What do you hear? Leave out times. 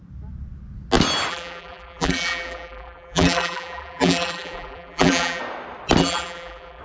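Kimber K6s revolver firing two cylinders of six shots, each shot with a ringing tail that fades out.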